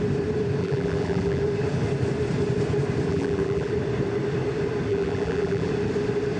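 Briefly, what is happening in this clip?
Loaded iron ore wagons of a very long freight train rolling steadily past: a continuous rumble of steel wheels on rail with a steady hum running through it.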